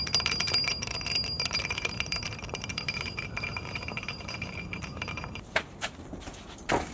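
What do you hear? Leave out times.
A large axe dragged across asphalt.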